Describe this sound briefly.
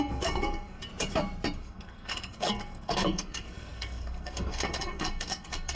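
Steel exhaust tubing clanking and knocking as it is handled and fitted into place, in many irregular knocks and clinks.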